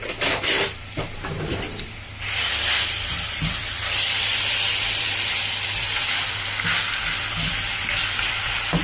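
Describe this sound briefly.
Diced raw chicken sizzling in oil in a hot non-stick frying pan, stirred with a wooden spatula that clicks and scrapes against the pan.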